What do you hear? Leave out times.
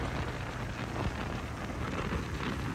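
Motorcycle engine running at steady road speed, mixed with wind rushing over the microphone as the bike moves.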